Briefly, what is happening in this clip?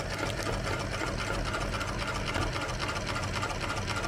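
Motor-driven metal meat grinder running steadily, its auger grinding frozen ice cream bars.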